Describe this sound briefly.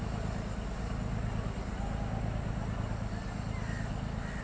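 Boat engine running with a steady low drone, heard from on board the launch.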